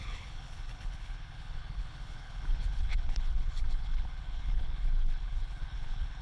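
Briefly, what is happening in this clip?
A boda-boda motorcycle riding along a dirt road, heard from on board. Heavy wind buffeting on the microphone covers the small engine's steady running.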